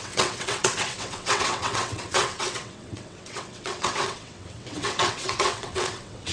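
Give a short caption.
A cat's claws raking a sisal-rope scratching post in quick scraping strokes, in several spells with short pauses between them.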